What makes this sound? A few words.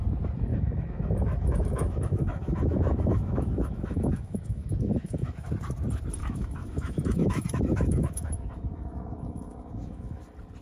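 dog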